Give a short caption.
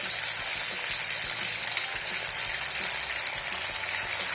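Sabudana vadas deep-frying in hot oil in a kadai: a steady, dense sizzle that swells slightly as more patties are slid into the oil.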